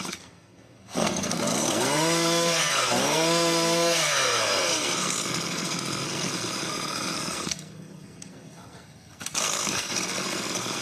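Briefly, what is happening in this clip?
Kioritz 21cc two-stroke brush-cutter engine started on its assisted easy-start recoil.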